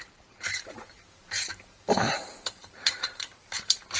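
Light, scattered metal clicks and scrapes of a small hand tool with a 10 mm socket snugging the nuts onto the oil cooler's studs, only snug and not yet torqued. The clicks come loosely, bunching up past the middle.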